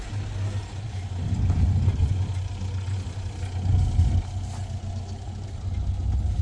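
Engine of an old Paykan sedan running at low revs as the car pulls away slowly, a steady low hum that swells from about one and a half seconds in and peaks around four seconds.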